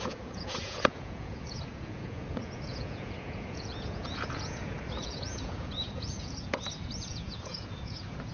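Small birds chirping in quick repeated calls over a steady low background rumble, with a sharp click about a second in and another later on.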